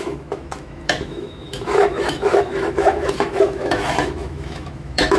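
Steel spoon scraping and mashing a thick paste of boiled mutton and dal against the inside of a pressure cooker pot, in repeated rasping strokes, to cook off the last of the water.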